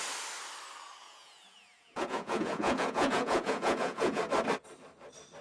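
An angle grinder cutting the steel front wing of a Land Cruiser for a snorkel, then spinning down with a falling whine. From about one and a half seconds in, a run of quick rhythmic rasping strokes, about six a second, as the panel is sawn or filed, stops about a second before the end.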